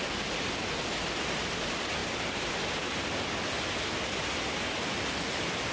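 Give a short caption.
Fast mountain river running over rocks in white-water rapids: a steady, loud rush of water.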